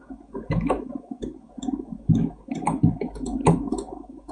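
Computer mouse and keyboard clicking in irregular single clicks that come quicker in the second half.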